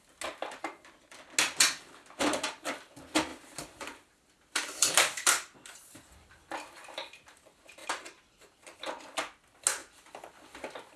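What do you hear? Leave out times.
Scattered plastic clicks and knocks as the Dyson DC11 canister vacuum is put together and handled.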